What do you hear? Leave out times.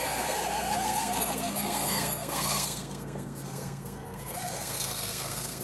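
Electric motors and geartrains of RC scale crawlers whining as they climb a muddy bank, the pitch wavering with the throttle.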